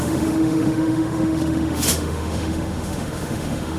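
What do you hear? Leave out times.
KiHa 110-series diesel railcar standing with its engine idling, a steady low hum inside the carriage.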